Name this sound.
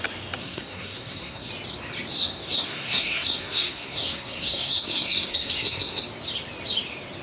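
songbird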